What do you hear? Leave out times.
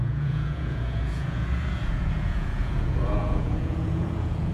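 Steady low rumble of a moving gondola lift cabin on its haul rope, heard from inside the cabin as it runs up to a support tower's sheave wheels.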